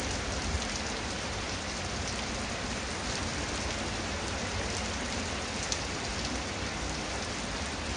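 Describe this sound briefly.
Heavy rain falling steadily on a wet concrete path and grass: a continuous hiss dotted with many individual drop splashes.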